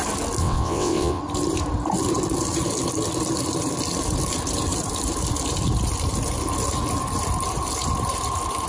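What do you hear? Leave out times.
Electrolux Turbo Acqua Jet top-loading washing machine filling for the rinse.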